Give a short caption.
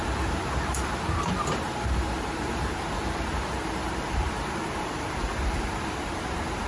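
Airliner flight-deck noise while taxiing: a steady hum of engines and air systems.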